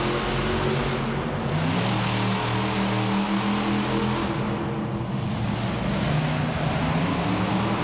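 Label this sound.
monster truck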